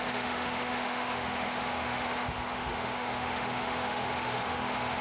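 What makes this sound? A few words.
bus engine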